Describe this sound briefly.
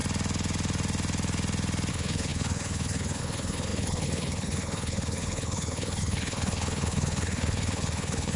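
Lego single-cylinder vacuum engine running fast on suction from a vacuum cleaner hose: a rapid, even clatter over the vacuum cleaner's steady drone.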